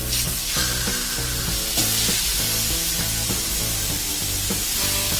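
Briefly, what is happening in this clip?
Raw ground-beef burger patties sizzling on a hot propane Blackstone griddle, a steady frying hiss.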